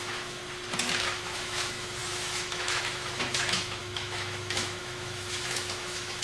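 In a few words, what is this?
newspaper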